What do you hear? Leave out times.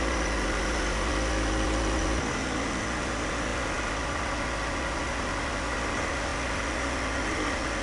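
John Deere 1025R compact tractor's three-cylinder diesel engine running steadily.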